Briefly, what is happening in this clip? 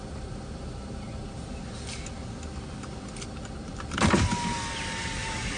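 Low rumble of a car's engine and tyres heard from inside the cabin at low speed.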